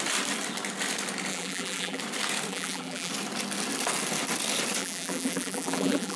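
Thin plastic bag crinkling and rustling as its knot is worked open by hand, with denser, louder crackles in the last couple of seconds.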